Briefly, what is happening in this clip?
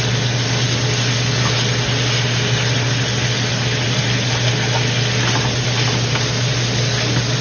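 Sliced duck meat and potatoes sizzling in a frying pan while being stirred and turned, over a steady low hum.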